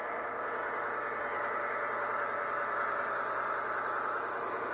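MTH O-gauge model train running on three-rail O-31 track, picked up by a camera riding on the train: a steady whir and rumble of wheels and motor with a low hum underneath.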